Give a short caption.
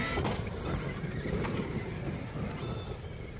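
Traxxas X-Maxx RC monster trucks driven hard, their brushless electric motors whining up and down in pitch.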